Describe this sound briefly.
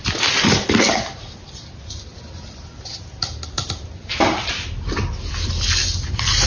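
Close-up handling noises from slime-making materials: a string of irregular crackling, tearing and rustling sounds.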